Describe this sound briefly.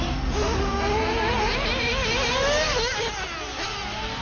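Nitro engine (Traxxas 3.3) of a Revo RC truggy running on the track, its pitch rising and falling constantly as the throttle is worked.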